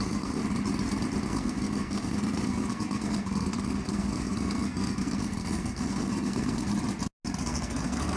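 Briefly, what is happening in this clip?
Drag race car's engine idling steadily at the starting line, a loud, even rumble with no revving.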